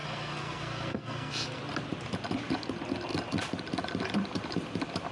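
One knock about a second in, then quick clinking of ice cubes against the glass of an iced drink as it is stirred with a straw, about four or five clinks a second.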